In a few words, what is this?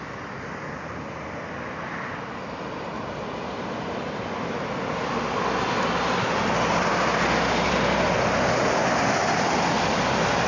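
road traffic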